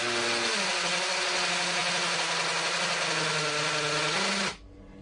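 Cordless drill boring into a concrete wall: a steady motor whine over a harsh grinding of the bit in the masonry, then it stops abruptly near the end.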